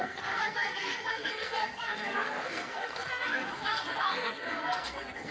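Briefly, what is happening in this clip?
Several people talking and calling out at once, overlapping indistinct voices.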